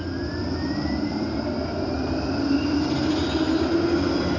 Sound effects > Vehicles
Tram sound in Tampere Hervanta Finland